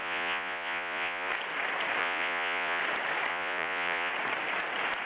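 Theatre audience applauding, a dense steady clapping from many hands.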